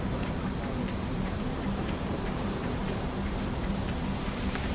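Steady rushing hiss, even in level throughout, with a faint low steady hum beneath it.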